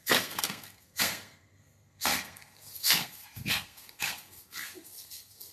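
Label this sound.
dog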